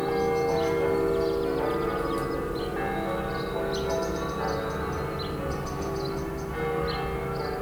Lange Str., Hamm, Germany - national easter bells...
Easter bells of all the churches synchronized under pandemic... (the bell nearby, beyond corona, just happens to be in need of repair… )
Nordrhein-Westfalen, Deutschland, 12 April, ~10:00